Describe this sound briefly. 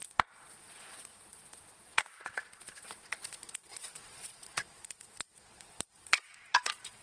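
Hatchet chopping and splitting kindling on a log stump used as a chopping block: many sharp, irregularly spaced chops and cracks of wood splitting.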